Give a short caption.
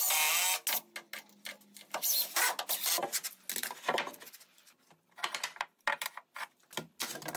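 Carpentry tool work in short bursts: a Makita cordless impact driver spinning and rattling as it drives screws into framing lumber, and shots from a SENCO cordless nailer, with many sharp clicks and knocks between them.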